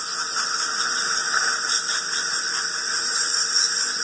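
Dental saliva ejector hissing steadily as it sucks water and air from the mouth while etch rinse water is cleared from the teeth.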